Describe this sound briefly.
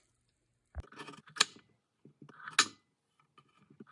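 Kitchen knife cutting a peeled raw potato on a wooden chopping board: a run of crisp, crunchy chops, about five louder strokes with softer ones between.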